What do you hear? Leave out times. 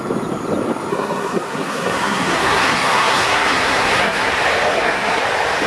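PESA Elf electric multiple unit passing close at speed.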